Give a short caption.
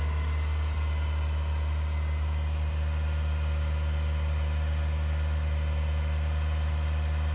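1980 Ferrari 308 GTSi's 2.9-litre V8 idling steadily while it is still warming up after a cold start.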